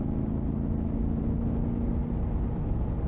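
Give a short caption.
Yamaha Ténéré 700's parallel-twin engine running as the bike rides along.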